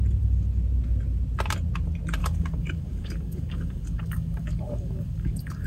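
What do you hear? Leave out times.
A person chewing a bite of glazed donut close to the microphone, with soft scattered mouth clicks and smacks, over a low steady hum in a car's cabin.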